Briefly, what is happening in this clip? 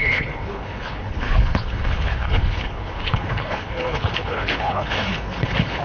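A futnet ball being kicked and headed back and forth and bouncing on the hard court during a rally.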